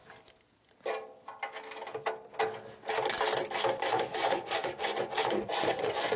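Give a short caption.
Ratchet wrench with a 12 mm socket clicking rapidly as exhaust manifold heat shield bolts are turned out, in two long spells with a short pause between them.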